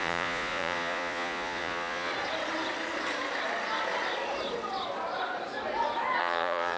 L'Aquila, Scuola media Mazzini - 2017-05-22 04-Scuola Mazzini
ripresa a una distanza di 5/10 metri dalle finestre dalle aule della Scuola Mazzini, L'Aquila